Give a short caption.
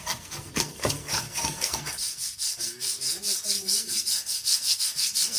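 Old paint being hand-sanded off a Bajaj Discover 125 steel fuel tank.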